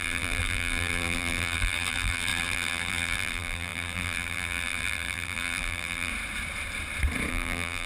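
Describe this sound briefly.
Dirt bike engine running and revving while riding a dirt track.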